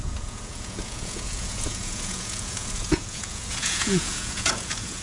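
Split duck heads sizzling on a hot barbecue grill, with metal tongs clicking and scraping against the grate a few times in the second half.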